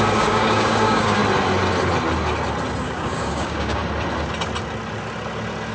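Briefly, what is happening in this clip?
Massey Ferguson tractor's diesel engine running steadily while driving a twin-auger post-hole digger boring into soil.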